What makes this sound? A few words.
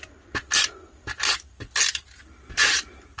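adhesive applicator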